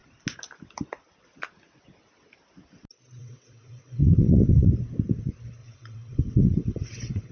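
A few sharp clicks, then a cigar being lit with a lighter and drawn on: from about three and a half seconds in, a run of loud, rapid low puffs and pops over a faint steady hum.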